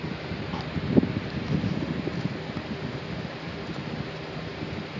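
Box fan running with a steady whooshing hum. Rustling and a soft thump about a second in, as the phone filming is handled close to the microphone.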